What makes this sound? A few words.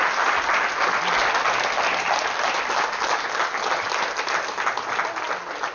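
applause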